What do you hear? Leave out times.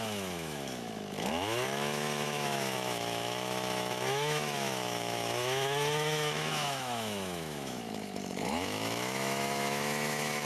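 Homemade chainsaw, a small two-stroke brush-cutter engine driving a chain saw bar through an angle-grinder gear head, cutting saplings. The engine pitch swings up and back down over and over as it is throttled and the chain bites into the wood.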